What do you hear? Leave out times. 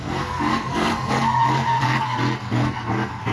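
A vehicle doing donuts with its tires squealing.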